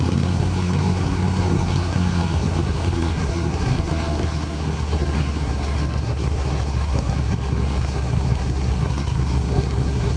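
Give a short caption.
Harley-Davidson Forty-Eight's air-cooled V-twin running under way.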